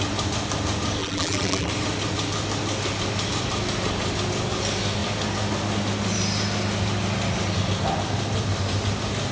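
Dairy-shed milking machinery running during milking: a steady, constant low mechanical hum.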